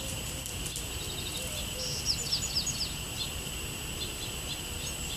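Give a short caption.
Small songbirds give short high chirps and call notes in scattered bursts, over a steady low outdoor rumble.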